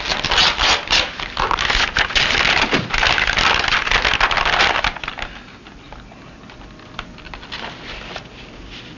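Paper rustling and crackling in quick, uneven bursts as a letter is taken from its envelope and unfolded, dying away about five seconds in.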